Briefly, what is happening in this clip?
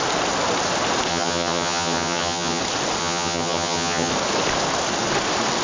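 Heavy rain falling steadily in a severe thunderstorm.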